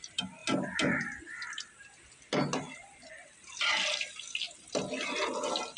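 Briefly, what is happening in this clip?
Bitter gourd slices sizzling in hot oil in a steel wok, fried light golden brown, with a metal spoon clinking sharply against the wok now and then as the pieces are scooped out onto a plate.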